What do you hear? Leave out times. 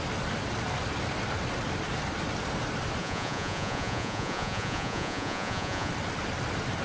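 Steady rain pattering on a window pane.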